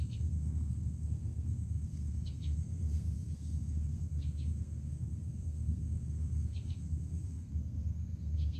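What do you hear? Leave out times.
Outdoor ambience: a steady low rumble.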